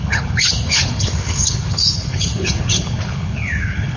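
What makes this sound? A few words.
baby monkey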